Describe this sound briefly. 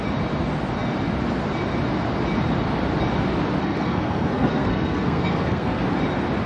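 Amtrak Capitol Corridor passenger train of bilevel cars rolling slowly on the tracks, a steady rumble throughout.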